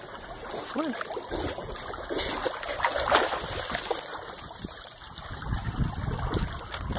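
A corgi swimming through lake water and scrambling out onto a wooden dock: water splashing and dripping off its coat. A low wind rumble on the microphone comes in for the last couple of seconds.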